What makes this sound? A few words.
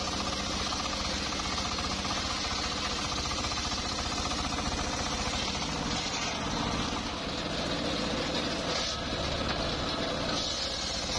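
circular sawmill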